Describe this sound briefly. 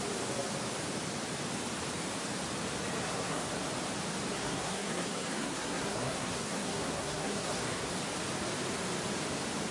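Steady rush of water churned by the jets and inflows of an indoor thermal bath pool, an even, unbroken hiss that echoes in the tiled hall.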